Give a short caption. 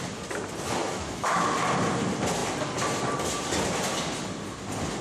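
Bowling ball rolling down the lane with a rumble.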